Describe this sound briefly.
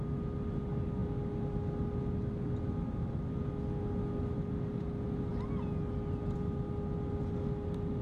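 Steady cabin noise of an Airbus A320 on descent, heard from a window seat over the wing: a deep, even rush of engine and airflow noise with a constant droning hum.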